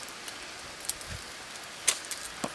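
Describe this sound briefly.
Dry vines and twigs being handled, giving scattered faint clicks and crackles over a quiet background.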